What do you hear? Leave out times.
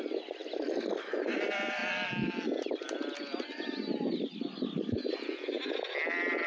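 A large flock of sheep bleating, many calls overlapping.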